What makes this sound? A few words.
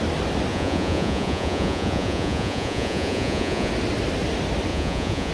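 river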